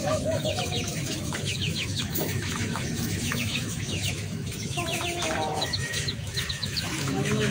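Hens clucking faintly, a low wavering murmur a few times, among clusters of quick, high chirps.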